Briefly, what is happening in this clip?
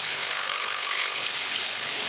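Jigsaw cutting through a kitchen countertop along a taped cut line.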